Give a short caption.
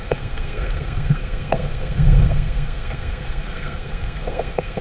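Underwater sound picked up by a camera held below the surface: a muffled rush of water with scattered faint clicks.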